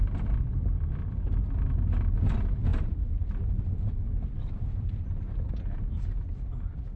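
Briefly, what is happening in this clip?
Inside a moving Toyota car: a steady low rumble of engine and tyres, with brief knocks and rattles at several points as the car jolts over a rough, broken road surface.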